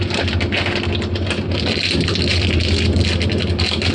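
Clear plastic mooncake packaging crinkling and crackling in quick, irregular small clicks as it is handled and opened by hand, over a faint steady low hum.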